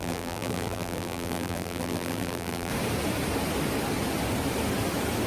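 Floodwater rushing through the open gates of a river barrage, a steady whitewater noise that cuts in abruptly and holds even throughout.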